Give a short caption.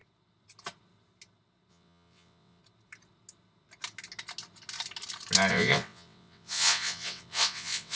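A foil trading-card pack being opened and its cards handled.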